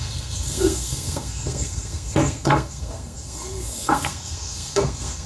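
A red kernmantle climbing rope being handled and set down on a tabletop: a few short dull knocks, two close together near the middle, over a steady low hum.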